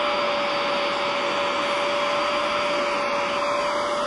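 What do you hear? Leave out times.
Vacuum motor running steadily with a constant whine as its hose wand is drawn over the car's floor carpet.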